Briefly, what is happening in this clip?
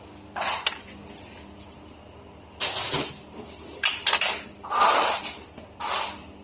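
Irregular light knocks, scrapes and rustles as a laminated wooden door panel is handled and fitted against a flat-pack shoe cabinet.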